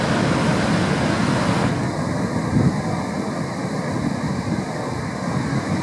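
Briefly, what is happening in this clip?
Heavy surf breaking and rushing against a rocky shore in a steady wash of noise, with wind buffeting the microphone.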